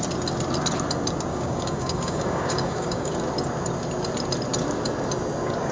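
Light, irregular mechanical ticking and clicking over a steady low hum.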